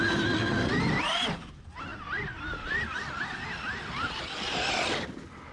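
Brushless electric motor of a Traxxas RC monster truck whining under throttle in snow. The pitch climbs for about a second and a half, cuts off, then rises and falls several times with quick throttle blips.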